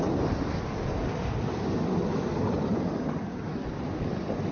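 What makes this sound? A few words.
ocean surf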